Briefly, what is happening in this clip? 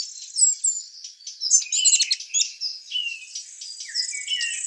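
Many small birds chirping and twittering in quick, overlapping calls, over a steady high insect trill that drops out for stretches and returns.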